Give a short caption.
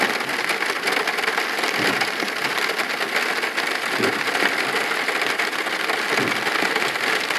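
Steady rain falling on a car's roof and windshield, heard from inside the car.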